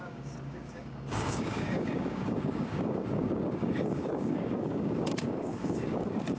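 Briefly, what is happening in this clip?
Boat engine running with a steady drone.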